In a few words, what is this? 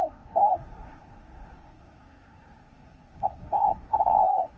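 dove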